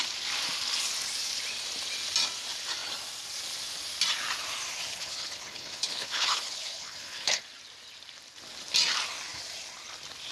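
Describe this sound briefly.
Thick egusi vegetable soup sizzling in a metal pot while a spatula stirs it, scraping against the pot in repeated strokes.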